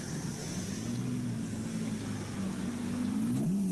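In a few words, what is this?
car engine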